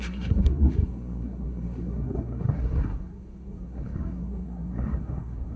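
Decks of playing cards being picked up, moved and set down on a cloth-covered table: a few soft knocks and rustles over a steady low hum.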